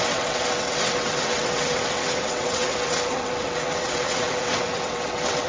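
A 40 W laser engraving machine running with its fans going: a constant whirring noise carrying one steady hum, with a few faint clicks of handling.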